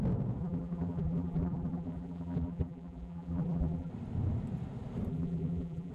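Rolling thunder with rain: a loud, deep rumble that starts suddenly and swells and eases in waves.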